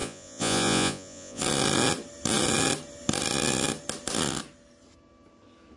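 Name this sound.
MIG welder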